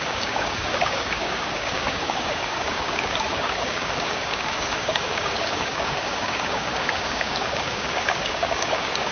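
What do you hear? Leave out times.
Shallow, rocky stream flowing steadily over stones: an even babble of running water with small scattered ticks and splashes.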